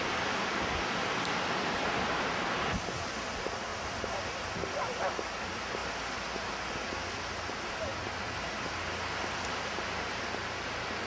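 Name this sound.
surf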